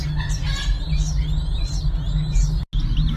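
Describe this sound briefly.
King quail chicks peeping: many quick, thin, high arched peeps, with sharper higher chirps mixed in, over a steady low rumble.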